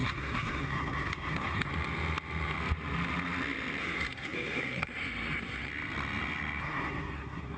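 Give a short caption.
A group of sport ATV engines running at the starting line, idling with throttle blips.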